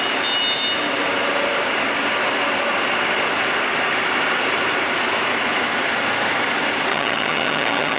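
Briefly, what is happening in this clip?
A large diesel generator set running steadily at speed, a loud, even machine noise.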